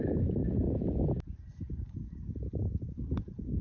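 Wind buffeting the microphone, a steady low rumble, with two short sharp ticks, one about one and a half seconds in and one near the end.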